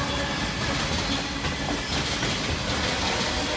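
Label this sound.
freight train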